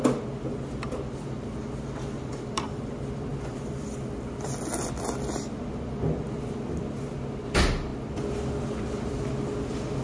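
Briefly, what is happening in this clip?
Metal chopsticks and spoon clinking now and then against dishes while eating, over a steady restaurant hum. There are a few sharp clinks.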